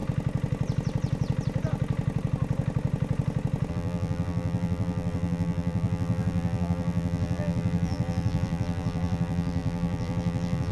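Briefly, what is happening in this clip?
Small engine-driven water pump running steadily with an even, fast beat while it pumps water out of the pond through a hose.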